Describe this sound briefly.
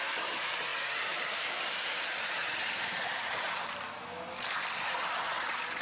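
Excavator-mounted forestry mulcher head shredding a standing conifer from the top down.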